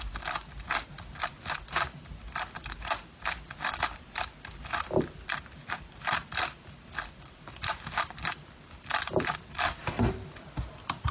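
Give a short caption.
A stickerless 3x3 speed cube being turned very fast by hand: a rapid, uneven run of quick plastic clicks and clacks.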